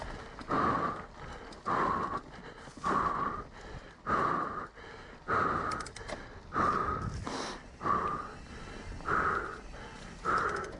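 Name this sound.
breathing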